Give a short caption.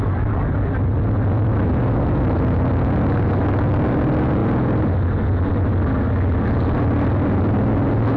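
Loud, steady motorcycle engine running at low parade speed, its pitch shifting slightly now and then with the throttle.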